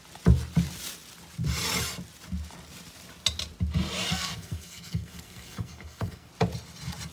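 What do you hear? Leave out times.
Close handling noise of a phone rubbing and bumping against wooden boards: irregular scraping and knocks.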